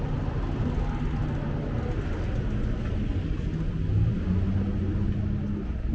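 A vehicle engine running with a steady low hum that steps up in pitch about four seconds in, over general street noise. One sharp click near the end.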